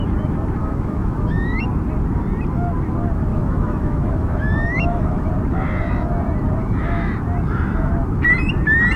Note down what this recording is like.
pink-footed geese soundscape ... leaving roost ... SASS on tripod ... bird calls from ... whooper swan ... curlew ... dunnock ... mallard ... wren ... rook ... crow ... robin ... blackbird ... wigeon ... reed bunting ... pheasant ... bar-tailed godwit ... oystercatcher ... greylag geese ... turnstone ... rock pipit ... black-headed gull ... ringed plover ... first group leave at 5:10 ish ... background noise ... a particularly raging sea ... the sound of the birds described by some one as a 'wild exhilarating clangour' ...